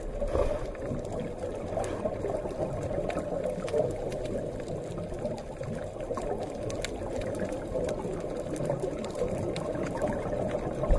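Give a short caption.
Steady muffled underwater noise with bubbling, picked up by a camera under water on a scuba dive.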